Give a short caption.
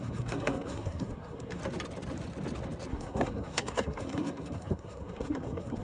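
Golf cart rattling and jolting over a rough sandy trail: irregular knocks and clatter from the body and frame over a low rumble.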